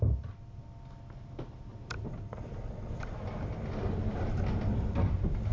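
A cat's fur pressed and rubbing against the camera's microphone: two heavy low thumps right at the start, then a low rumbling rustle that slowly grows louder, with a few scattered clicks.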